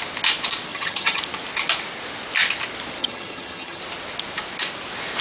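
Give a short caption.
Hard plastic clicks and clacks from a Lego brick rubber-band pistol's mechanism being worked in the hand: a string of irregular sharp clicks.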